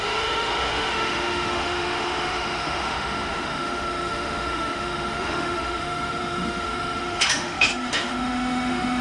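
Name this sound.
locomotive engine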